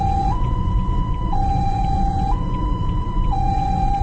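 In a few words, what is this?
ambulance siren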